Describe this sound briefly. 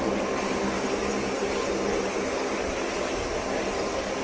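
Lockheed C-130J Super Hercules' four Rolls-Royce AE 2100 turboprops with six-blade propellers, a steady propeller drone as the aircraft flies away after takeoff.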